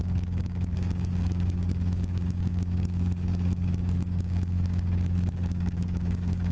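Robinson R22 helicopter's piston engine and two-bladed main rotor running steadily at hover power, heard from inside the small cabin as a loud, even low drone.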